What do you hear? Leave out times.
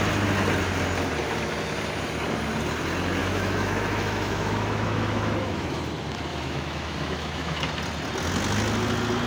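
Concrete batching plant and concrete pump machinery running.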